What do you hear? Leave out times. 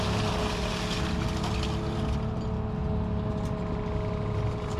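A scallop fishing boat's machinery running steadily: a low engine drone with a steady two-note whine on top and occasional sharp metallic knocks.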